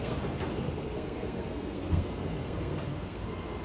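Taoyuan Airport MRT four-car electric commuter train pulling out of the station past the platform screen doors: a steady low rumble of motors and wheels with a few faint clicks. A brief low thump comes about two seconds in.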